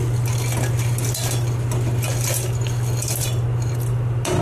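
Dried hibiscus flowers tipped from a small glass bowl into an aluminium pot of water and brushed out by hand: light scattered rustles and clicks, with a sharper knock near the end, over a steady low hum.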